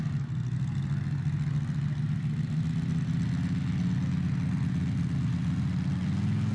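Radial engine of a giant-scale RC F4U Corsair model with a Moki radial idling steadily, its pitch rising slightly about six seconds in.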